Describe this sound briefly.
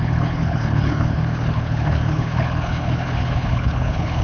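Compact tractor's diesel engine running steadily at working speed while pulling a ridger through soil.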